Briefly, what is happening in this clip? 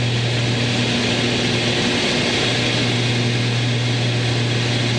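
Steady drone of a Beechcraft Baron B55's twin six-cylinder piston engines and propellers, heard inside the cabin in flight.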